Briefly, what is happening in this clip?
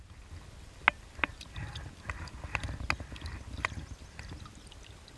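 Water splashing and sloshing at the waterline with many sharp knocks and clicks from handling, while a largemouth bass is held by the lip at the surface. It comes in two busy stretches with a quieter spell between.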